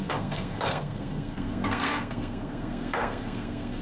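Metal scraper scraping and knocking against a steel griddle in four short strokes, over a steady low kitchen hum.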